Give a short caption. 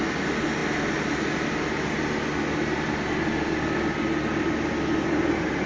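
Diesel engine of a Caterpillar loader running steadily as the machine drives along, heard from the operator's seat.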